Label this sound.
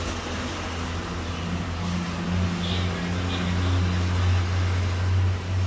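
motor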